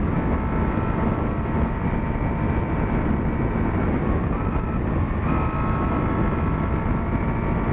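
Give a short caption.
Honda CB600F Hornet's inline-four engine running through an aftermarket Atalla 4x1 exhaust at highway cruising speed, under heavy wind rush on the rider-mounted microphone.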